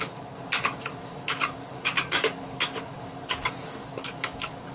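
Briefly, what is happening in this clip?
Keys of a MAXTILL TRON G610K mechanical keyboard being pressed.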